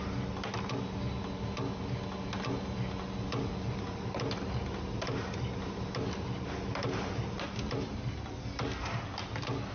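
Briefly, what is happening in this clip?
CNC torsion spring machine coiling 1.5 mm wire into simple torsion springs.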